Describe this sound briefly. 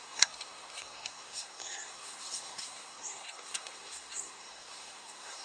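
Two pairs of locking pliers turning a threaded bolt out of a metal adjustable foot-pad insert as it works loose: faint scattered metallic clicks and small squeaks.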